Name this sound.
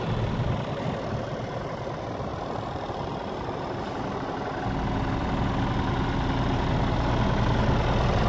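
diesel engine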